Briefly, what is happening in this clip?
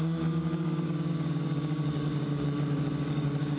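Multicopter's electric motors and propellers buzzing loudly at close range, a steady pitched hum that wavers slightly in pitch as the throttle changes.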